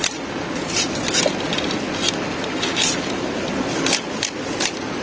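Light, irregular clicks and rubbing from a telescopic carbon pole fishing rod being handled while its line is wound up, over a steady background hiss.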